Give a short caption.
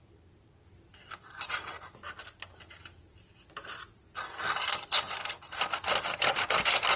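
Finger-file emery board rubbing back and forth on the switch contacts of a 1970s Hot Wheels Tune-Up Tower, sanding them clean for a better battery connection.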